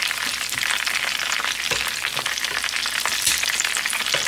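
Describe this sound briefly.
Shrimp egg rolls crackling and sizzling in hot oil in a frying pan, with two sharp clicks as plastic tongs knock against the pan while the rolls are lifted out.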